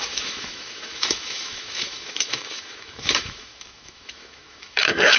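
Footsteps crunching on dry leaf litter and twigs, one step about every second, with two louder crunches close together near the end.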